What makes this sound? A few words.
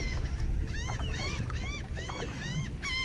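bird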